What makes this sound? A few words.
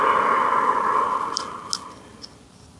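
breathing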